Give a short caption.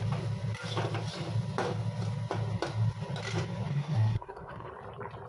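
Metal spatula scraping and clacking against a metal kadai as pieces of hilsa are stirred through frying spice paste and oil, over a steady low hum.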